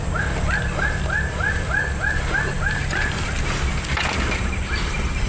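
An animal calling over and over: about ten short, evenly spaced calls in quick succession that stop about three seconds in. A couple of sharp knocks follow later.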